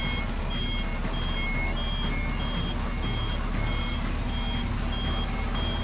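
Truck reversing alarm beeping in short, evenly repeated high beeps at two pitches, a few a second, over the steady low rumble of the truck's engine.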